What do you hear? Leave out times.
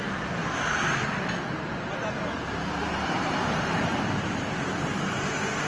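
A military vehicle driving past, its engine noise steady, with people's voices mixed in.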